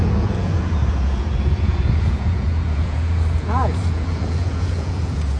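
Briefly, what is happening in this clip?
Steady low rumble of road traffic from a nearby street, with faint voices in the background.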